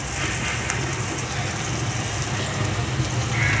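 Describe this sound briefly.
Chopped onions, garlic and green chillies sizzling in hot oil in a kadai: a steady crackling hiss over a low steady hum.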